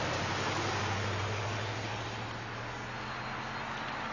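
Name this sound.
car engine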